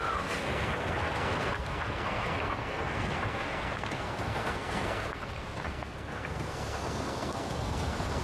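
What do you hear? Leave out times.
Surf breaking and washing against the rocks of a jetty, with wind buffeting the microphone: a steady rushing noise that swells and eases with the waves.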